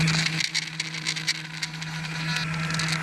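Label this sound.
RC airboat motor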